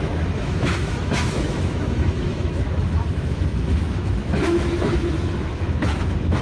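Freight train of boxcars and covered hoppers rolling past: a steady low rumble of the cars, with a few sharp wheel clicks over the rail joints at uneven intervals.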